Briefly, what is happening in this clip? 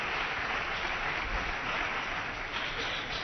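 Spectators applauding steadily after a point in a table tennis match.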